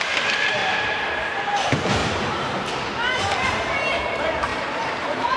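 Ice hockey play in a rink: a few sharp knocks and thuds of sticks, puck and boards, under indistinct raised voices of players or spectators.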